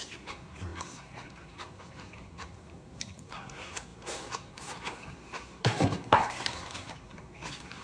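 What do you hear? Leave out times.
Close-up chewing and crunching of coleslaw eaten with a plastic fork from a paper cup, with soft irregular clicks and rustles.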